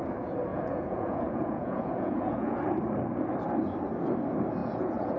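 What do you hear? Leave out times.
Jet noise from a MiG-29 fighter's twin turbofan engines in a low display pass.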